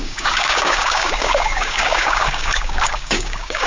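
Water splashing and sloshing close by, with many irregular sharp clicks and knocks mixed in.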